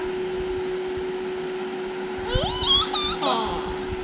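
A toddler's high, whiny, meow-like cry, rising in pitch, about a second long and starting about two and a half seconds in.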